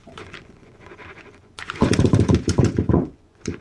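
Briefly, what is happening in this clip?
Baking parchment being peeled and torn away from the sides of a baked castella cake, crinkling and rustling in a series of bursts with short breaks.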